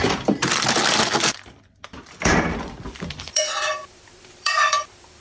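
Clatter of things being handled, a sharp knock about two and a half seconds in, then two short ringing clinks of a metal spoon against a frying pan.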